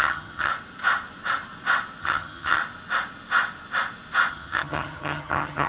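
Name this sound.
steam locomotive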